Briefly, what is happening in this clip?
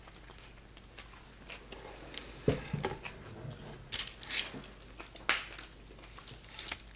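Crunching and chewing of crispy fried food close to the microphone.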